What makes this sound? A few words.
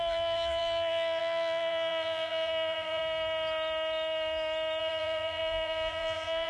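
commentator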